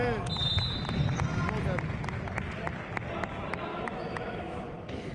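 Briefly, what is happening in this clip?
Indoor soccer in a large hall with a hardwood floor: the ball is kicked and bounces on the wooden court, sneakers squeak in short bursts, and players call out, all with the echo of the hall.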